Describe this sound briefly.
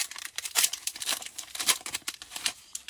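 Foil wrapper of a 1996 Upper Deck USA Basketball card pack crinkling and tearing as it is ripped open by hand.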